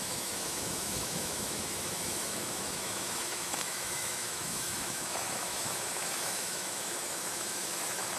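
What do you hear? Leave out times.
Nickel Plate Road 765, a 2-8-4 Berkshire steam locomotive, working toward the camera from a distance: a steady hiss of exhaust and running.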